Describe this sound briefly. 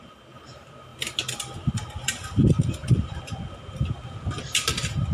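Metal spoon digging cooked rice out of a stainless-steel pot: a few sharp clinks of spoon on pot, with soft dull knocks and scrapes between them.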